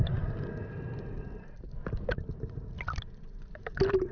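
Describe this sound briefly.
Water gurgling and moving around a submerged camera as a diver goes under, with many scattered sharp clicks.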